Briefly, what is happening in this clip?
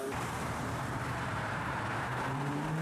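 Several cars, among them a Jeep Grand Cherokee, a modern Dodge Charger and a 1968 Dodge Charger, pulling away one after another and accelerating hard. Each engine revs up in pitch, drops at a gear change and climbs again.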